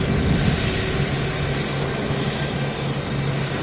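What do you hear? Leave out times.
The Kubota 95 diesel engine of a tracked rotary tiller runs steadily under load as the machine tills wet paddy mud.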